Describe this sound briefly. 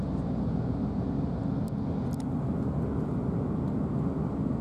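Cabin noise inside a moving GWR Class 165 diesel multiple unit: the steady low rumble of its underfloor diesel engines and its wheels on the rails.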